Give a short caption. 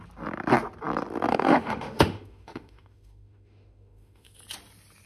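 Balloons and slime being handled: a run of short knocks and squishy, squelching noises.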